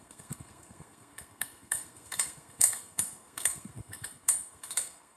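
Hampton Bay Tripoli ceiling fan running, with a run of sharp clicks, about two a second, that grow louder through the middle and ease off near the end.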